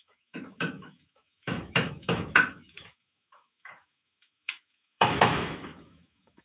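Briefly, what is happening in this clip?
Bursts of hammering and banging on the hut's wooden frame and corrugated zinc roofing, in several irregular clusters of blows with quiet gaps between.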